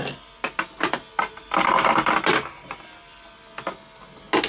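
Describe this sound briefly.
Coins dropped into toy Tipping Point coin-pusher games, clattering down the playfield and onto the pusher shelves.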